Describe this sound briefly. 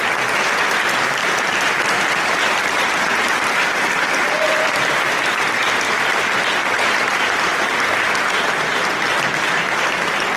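Audience applauding steadily after a solo piano performance.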